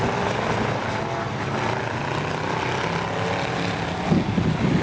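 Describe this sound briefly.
Several full-size pickup truck engines revving hard together in a demolition derby, their pitch repeatedly rising and falling as the drivers accelerate and back off.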